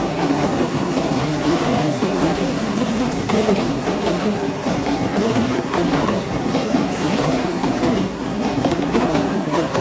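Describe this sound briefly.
Odakyu 5000 series ten-car electric commuter train passing close by: a loud, steady rumble of wheels on rail.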